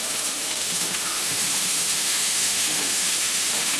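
Fried rice sizzling in a frying pan over a gas flame: a steady frying hiss that grows a little louder toward the end.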